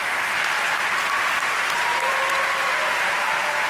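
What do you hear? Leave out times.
A large audience applauding steadily, with cheers and shouts rising above the clapping now and then.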